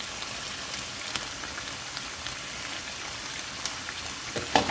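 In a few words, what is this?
frying pan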